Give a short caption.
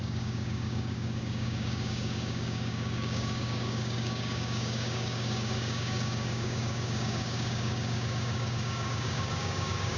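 Diesel engines of two GE ES44AC locomotives (GEVO-12 V12) leading a loaded crude oil train, a steady low drone that grows louder as they approach.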